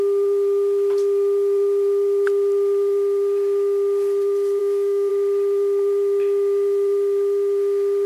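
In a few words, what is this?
tone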